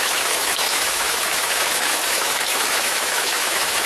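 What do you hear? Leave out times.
Steady rainfall, an even hiss with scattered small drop ticks.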